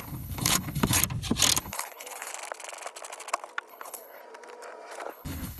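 Hand ratchet with a 9 mm socket clicking in quick runs as it backs out the speaker grille's screws. After about two seconds the clicking drops to a few faint ticks.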